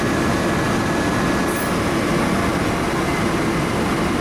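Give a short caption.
Steady rushing air of a compressed-air paint spray gun spraying in a paint booth, with a thin steady whine running through it.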